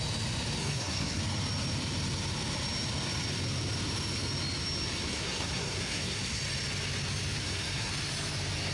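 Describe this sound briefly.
Freight train passing.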